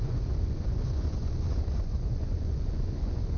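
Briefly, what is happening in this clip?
Steady, loud low rush of wind on the microphone mixed with the noise of the aircraft carrying the camera as it descends on final approach to the runway. The sound stays even, with no distinct engine tone, change or sudden sound.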